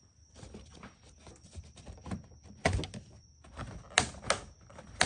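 Plastic air intake ducts on a Mercedes M157 V8 being unclipped and pulled off: a run of light clicks and knocks, the sharpest about three seconds in, then three more sharp ones toward the end.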